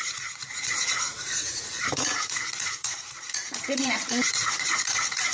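A fork beating egg yolks and grated parmesan in a ceramic bowl, its tines clicking rapidly and irregularly against the sides of the bowl.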